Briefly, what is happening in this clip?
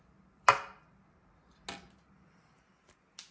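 A knife scoring slashes into a bran-coated loaf of dough in a metal baking tray: soft scraping as the blade draws through, and sharp knocks and clicks as it meets the tray.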